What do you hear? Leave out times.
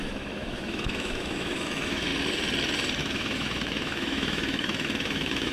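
Helicopter turbine and rotor noise, steady.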